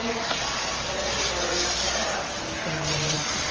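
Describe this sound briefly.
Water hissing from a handheld salon shampoo-basin sprayer as it rinses hair and splashes into the basin, swelling and easing as the spray moves.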